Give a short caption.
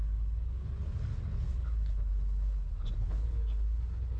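C30 wrecker tow truck's engine heard from inside the cab as it pulls away and accelerates through the gears of its manual transmission. The engine note rises and falls, dropping off briefly a few times as the driver changes gear.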